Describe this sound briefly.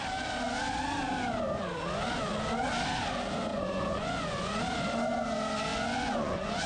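FPV racing drone's electric motors and propellers whining, the pitch rising and falling constantly with throttle through turns.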